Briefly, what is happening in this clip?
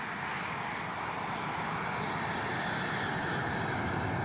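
Early Boeing 737 (-100/-200 series) jet engines at takeoff thrust as the airliner rolls down the runway past the listener.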